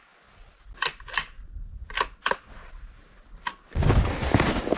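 Sharp clicks, two quick pairs and then a single one, as a gun's action is worked just after a shot at a rabbit; then, from about four seconds in, crunching and rustling of footsteps through deep snow.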